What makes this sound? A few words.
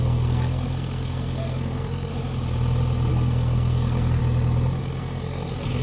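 backhoe loader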